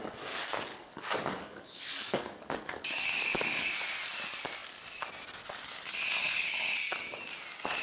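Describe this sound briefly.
Consumer fireworks and firecrackers going off at street level: a dense, irregular string of bangs and crackles.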